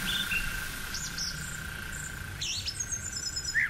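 Birds chirping in short, repeated calls, with a faint steady high tone underneath.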